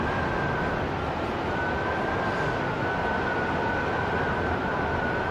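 Strong wind of about 80 km/h, rushing steadily with a thin, high whistle over it.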